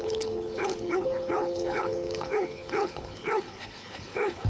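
A dog barking repeatedly in short barks, about two a second.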